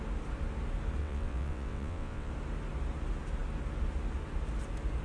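Steady low rumble with a hiss over it, a constant mechanical background noise, with a few faint light clicks near the end.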